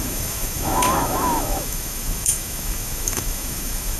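Dimple pick working inside the keyway of an ERA Professional padlock: faint metal-on-metal scraping, then a single sharp click about two and a half seconds in.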